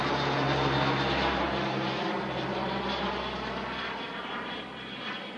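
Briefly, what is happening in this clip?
C-2 Greyhound's twin Allison T56 turboprop engines and propellers passing low overhead.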